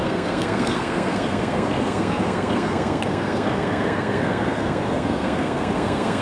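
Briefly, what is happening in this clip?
Steady rushing water ambience, with faint scattered clicks and a few brief high chirps over it.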